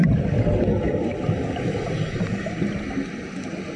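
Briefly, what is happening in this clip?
Scuba breathing recorded underwater.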